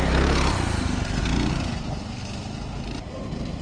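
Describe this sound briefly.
Small single-cylinder mini bike engines, around 200cc, running and revving as the bikes ride around, rising and falling in loudness.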